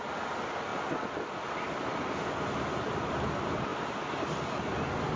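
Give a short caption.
A fire engine's motor running steadily under a constant rushing noise, with a low hum throughout.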